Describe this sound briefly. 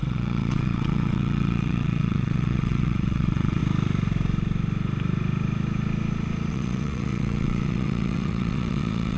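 Buell motorcycle engine idling steadily.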